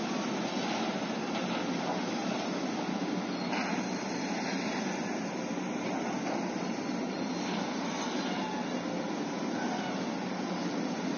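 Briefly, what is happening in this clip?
Diesel engines of Mitsubishi Fuso dump trucks and a hydraulic excavator running steadily together, a continuous heavy machinery sound with no break.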